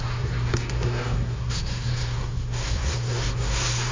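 Soft rubbing and sliding of hands on a cardboard phone box, with a couple of light ticks about a second in, over a steady low hum.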